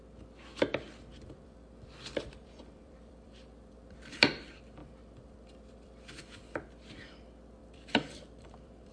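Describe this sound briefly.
Kitchen knife chopping through a firm vegetable on a wooden cutting board.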